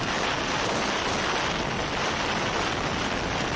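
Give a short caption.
Steady rushing wind and road noise on a roof-mounted camera of a vehicle driving at speed, wind buffeting the microphone.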